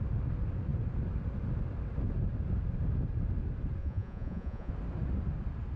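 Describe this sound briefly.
Steady road noise from a car driving in city traffic: a heavy, continuous rumble of tyres and engine.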